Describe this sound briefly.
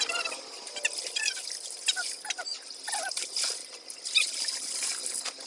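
Laundry being washed by hand in a basin: irregular splashing and dripping of water as wet cloth is wrung and squeezed.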